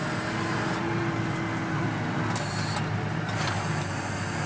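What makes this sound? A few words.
tractor engine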